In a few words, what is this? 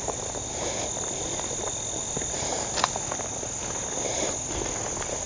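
insects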